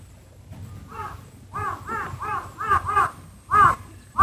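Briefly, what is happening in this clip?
A bird calling out of sight: a run of about ten short, clear calls that each rise and fall in pitch.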